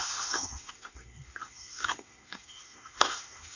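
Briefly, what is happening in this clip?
Someone biting into and chewing a crisp guava: irregular crunches and small clicks.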